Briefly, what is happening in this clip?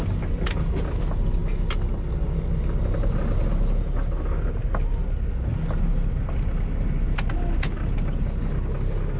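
Peterbilt semi-truck's diesel engine running at low speed as the truck manoeuvres slowly, heard from inside the cab as a steady low drone.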